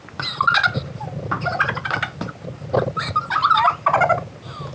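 Several girls laughing and giggling in a string of short bursts.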